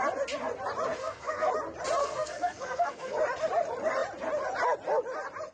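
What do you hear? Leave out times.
Several dogs barking and yipping at once in a dense, overlapping din.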